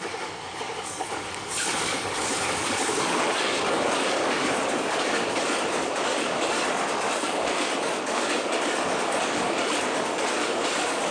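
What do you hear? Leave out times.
Broad-gauge diesel passenger trains passing close at speed: a loud, steady rush of coaches with wheels clattering over the rail joints.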